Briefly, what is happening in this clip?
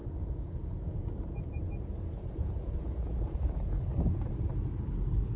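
Steady low rumble of a car driving on a snow-covered road, heard from inside the cabin.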